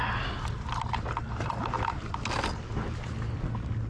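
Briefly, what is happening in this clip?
Scattered clicks, snips and cracks of scissors cutting a live crab's shell for tautog bait, over a steady low hum.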